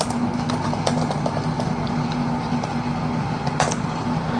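Typing on a computer keyboard: a run of light key clicks, with one louder click about three and a half seconds in, over a faint steady low hum.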